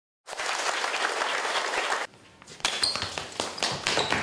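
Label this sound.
applause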